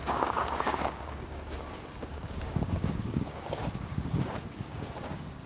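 Pram wheels and footsteps crunching over loose gravel in irregular spells, the wheels sinking into the stones rather than rolling freely.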